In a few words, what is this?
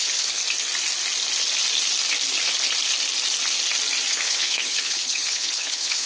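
frying food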